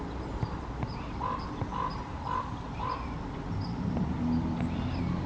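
A short animal call, repeated four times about half a second apart. From about three and a half seconds in, a low steady hum comes up and becomes the loudest sound.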